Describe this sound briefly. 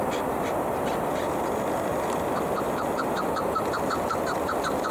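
Chukar partridge calling.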